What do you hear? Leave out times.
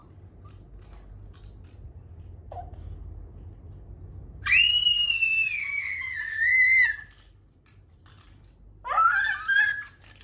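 A young child's high-pitched squeals.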